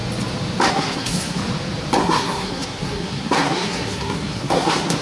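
Tennis ball struck by rackets in a baseline rally: four crisp pops about one and a half seconds apart, alternating between the two players, each echoing briefly in the large indoor court hall. A steady low hum runs underneath.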